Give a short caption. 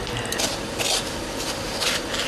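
Metal tongs clinking and scraping against an aluminium pot as pieces of pork are turned in simmering sauce, over a steady background hiss.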